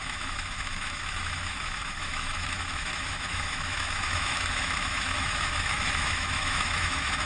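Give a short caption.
SUV driving over deep snow, heard from a camera mounted on the outside of the body: engine hum with rushing wind and snow noise that grow steadily louder as it gathers speed.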